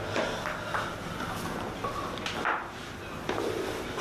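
A few short sharp knocks and pops, the loudest about two-thirds of the way through, as a patient is taken back onto a padded chiropractic table in a supine thoracic adjustment.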